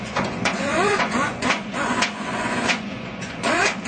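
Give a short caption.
Handheld power wrenches on the bolts of the steel panels of a Harvestore silo being dismantled: short repeated bursts whose pitch rises and falls, mixed with sharp metallic clicks and clanks.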